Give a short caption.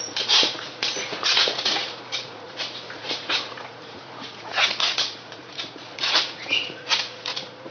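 West Highland White Terrier puppies scuffling in play, with irregular clicks and scrapes of small claws on a wooden floor and a few brief high squeaks.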